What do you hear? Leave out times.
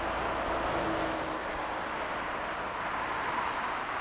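F-15 fighter's twin turbofan engines on landing approach: a steady jet rush.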